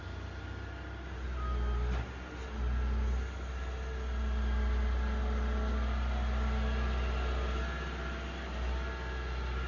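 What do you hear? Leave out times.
Liebherr A 311 Litronic wheeled excavator's diesel engine running with a steady low drone and thin steady tones above it, swelling a few times as the hydraulics are worked.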